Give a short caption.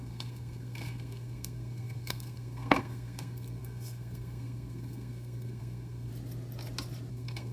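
Scissors snipping washi tape.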